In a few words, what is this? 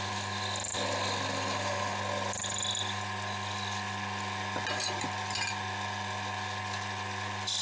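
wood lathe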